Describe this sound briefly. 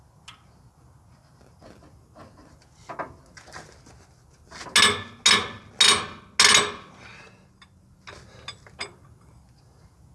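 Socket ratchet working a rusty fuel-tank mounting bolt on an old excavator frame, with light metal clicks and knocks.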